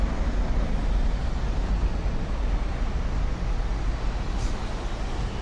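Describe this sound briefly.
Twin-engine widebody jet airliner's engines at takeoff power, a loud low rumble that fades steadily as the jet rolls away down the runway and lifts off. Road traffic runs underneath it.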